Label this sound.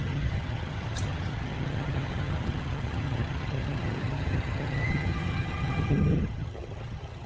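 traffic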